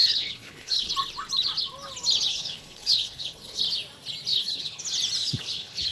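Small songbirds singing: short, high, quick trilled phrases following one another about once or twice a second.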